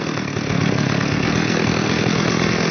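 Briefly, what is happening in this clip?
Two-stroke chainsaw cutting wood at high throttle.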